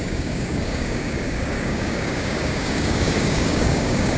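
Sea surf washing onto a sandy beach, a steady rushing that swells a little about three seconds in, with wind rumbling on the microphone.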